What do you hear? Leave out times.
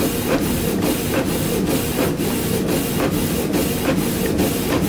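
Home inkjet printer printing a page.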